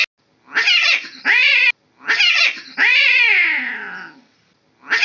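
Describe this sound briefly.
Two tomcats caterwauling in a territorial standoff.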